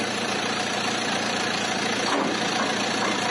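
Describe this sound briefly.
A vehicle engine idling steadily, with people's voices talking over it.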